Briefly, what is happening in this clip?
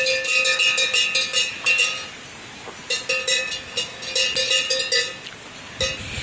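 Bells hung on grazing cattle and water buffalo clanking irregularly, a ringing clonk repeated over and over in bouts with short lulls. A low rumble comes and goes underneath at times.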